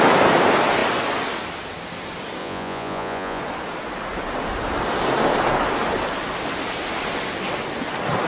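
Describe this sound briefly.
Small waves breaking and washing up a sandy beach.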